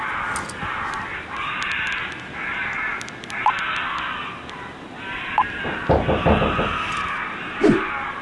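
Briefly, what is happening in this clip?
Strange noises in a dark bedroom at night.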